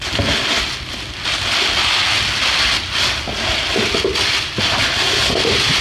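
Tissue paper rustling and crinkling in uneven swells as it is pulled out of a cardboard gift box.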